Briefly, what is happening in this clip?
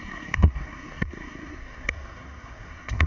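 Dirt bike engine running as it rides a rough forest trail, with frequent loud knocks and thumps from bumps jolting the machine and camera.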